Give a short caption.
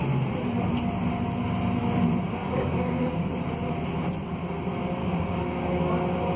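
Scania DC09 five-cylinder diesel of a Scania K280UB city bus running under load on a climb, heard from inside the passenger cabin as a steady drone with a few whining tones that hold and shift slowly in pitch.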